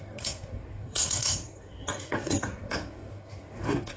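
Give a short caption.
Stainless-steel garlic press and a knife blade clinking and scraping against each other and against a ceramic bowl as garlic is pressed out and scraped off.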